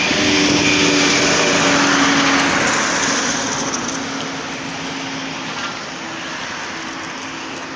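Boeing 787-8 jet engines at takeoff power as the airliner rolls away down the runway. A steady rushing jet noise with a low hum in it, loudest a second or two in, then fading steadily.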